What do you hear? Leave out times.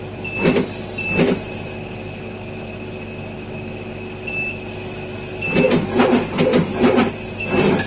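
Laser cutter's gantry stepper motors whining as the head traces curves.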